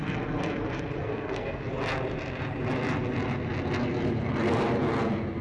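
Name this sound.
jet aircraft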